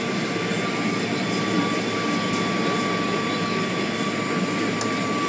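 Automatic car wash equipment running with a steady rushing noise and a faint high, steady whine; a small click comes about five seconds in.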